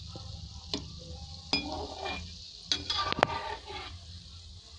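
Mava dough balls deep-frying in oil with a soft, steady sizzle. A metal slotted spoon clinks against the pan several times as they are stirred.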